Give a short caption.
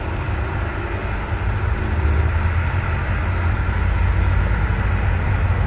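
Hitachi Zaxis 200 crawler excavator's diesel engine running steadily under working load, with a steady hydraulic whine above the low engine drone as the boom and bucket move.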